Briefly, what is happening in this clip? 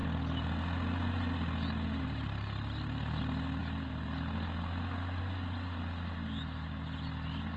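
Farm tractor's diesel engine running steadily under load.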